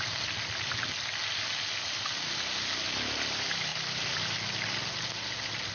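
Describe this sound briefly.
Battered small crabs deep-frying in a pan of hot oil.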